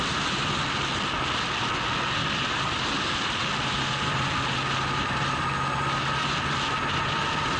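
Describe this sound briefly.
Honda CB750 motorcycle's inline-four engine running steadily while riding at road speed, under a constant rush of wind noise.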